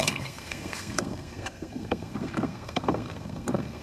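Water lapping and slapping irregularly against a plastic kayak hull, in short splashes several times a second.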